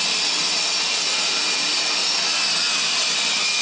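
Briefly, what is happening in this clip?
Table saw running and ripping boards, a steady high whine with a rasp of blade through wood, its pitch sagging and recovering as the blade takes the cut.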